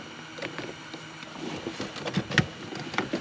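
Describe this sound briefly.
Scattered clicks, knocks and rustling of hands and a hand tool working a hose and hose clamps onto a plastic Mazzei ozone injector.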